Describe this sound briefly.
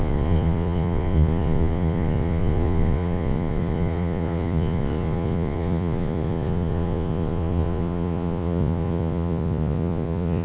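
Airport people-mover train running into the station, a steady rumble with faint whining tones.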